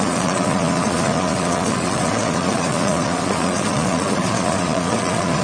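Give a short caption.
Mahindra 575 Yuvo tractor's diesel engine running steadily while it drives a square baler through the PTO shaft.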